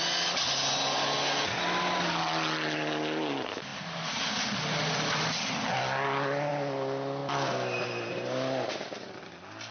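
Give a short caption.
Rally cars at speed on gravel stages, engines revving hard and dropping back again and again through gear changes, over the hiss of tyres and flung gravel. The sound changes abruptly a couple of times as one car's pass cuts to the next.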